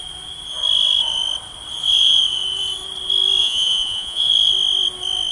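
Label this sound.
cricket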